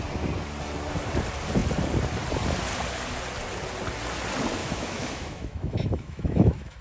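Small wind-driven waves washing and breaking on a sandy shore, with wind buffeting the microphone. About five and a half seconds in, the hiss of the water drops away and only a gusty low wind rumble on the microphone is left.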